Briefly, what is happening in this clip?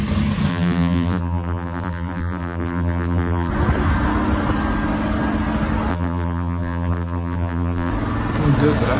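Rat-rod early-1960s Corvette's V8, with an intake poking up through the hood, running steadily with a low, even engine note.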